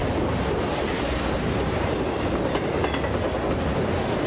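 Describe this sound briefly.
Autorack cars of a CSX freight train rolling past close by at speed: a steady, loud rumble of steel wheels on rail, with repeated clacks as the wheels cross rail joints.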